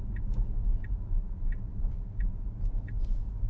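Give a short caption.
Steady low road and tyre rumble heard inside the cabin of a Tesla Model S driving at low speed, with no engine note.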